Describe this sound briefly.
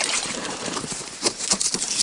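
Irregular clicks, knocks and scuffs from handling an inflatable float raft and working its straps and plastic buckles, with swim fins scuffing on wet gravel at the water's edge.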